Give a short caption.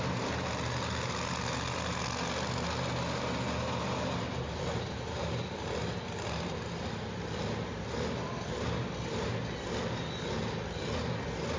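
Monster truck engine running hard as the truck drives around the arena floor, a steady low drone.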